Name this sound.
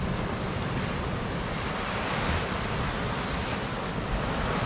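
ocean waves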